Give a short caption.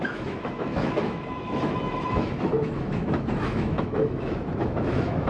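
R188 subway train on the 7 line rolling along an elevated platform and slowing as it pulls into the station. Its wheels clack over the rail joints.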